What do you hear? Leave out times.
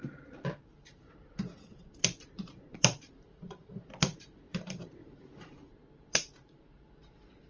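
Small scissors snipping rubberised horsehair hedge material.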